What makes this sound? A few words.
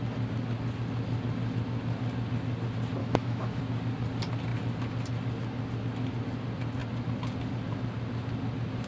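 machine hum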